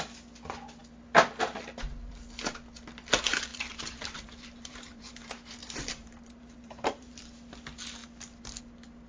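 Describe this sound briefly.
A baseball card hobby box being torn open by gloved hands: irregular tearing, crackling and crinkling of wrapping, cardboard and foil card packs as they are pulled out and handled.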